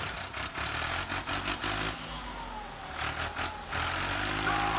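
Truck engine running and revving unevenly, with scattered sharp clicks and knocks in the first half.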